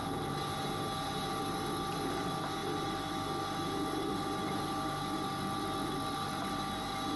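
Steady machine hum made of several held tones over a rough low drone, with a few faint ticks about 1.8, 2.5 and 6.5 seconds in.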